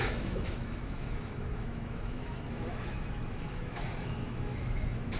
Changhua City, Taiwan - walk in the Street
walking in the Street, Convenience store, Checkout, Traffic Noise, Zoom H4n+ Soundman OKM II